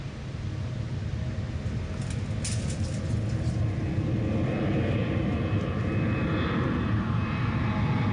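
Boeing 737-700's twin CFM56-7B turbofan engines at takeoff power, a low rumble that grows steadily louder over the first few seconds as the jet climbs toward and over the listener, then holds loud.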